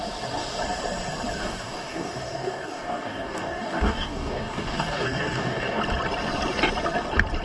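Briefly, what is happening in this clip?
Underwater sound through a dive camera's housing: a steady muffled rush of water.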